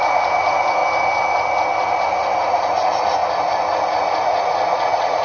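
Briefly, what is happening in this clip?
Model diesel locomotives running along a model railroad track: a steady mechanical hum and rumble with a thin high whine held throughout and faint quick ticking.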